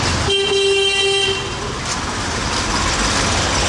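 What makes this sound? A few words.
vehicle horn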